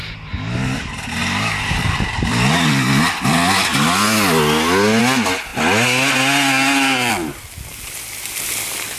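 Honda CR250 two-stroke single-cylinder motocross engine revving hard on a steep hill climb, its pitch swinging up and down several times, then held high for over a second before it drops off sharply about three-quarters of the way in.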